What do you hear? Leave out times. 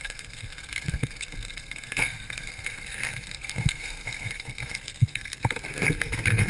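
Underwater sound picked up by a camera in its housing.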